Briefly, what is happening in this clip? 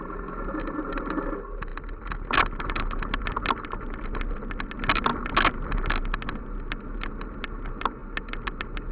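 Bicycle rattling and bumping along a dirt forest trail: many irregular knocks and clicks over a steady low rumble and rush of tyre noise.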